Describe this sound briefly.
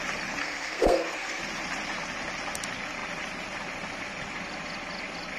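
Mitsubishi L300 pickup's engine running steadily as it drives up a muddy slope.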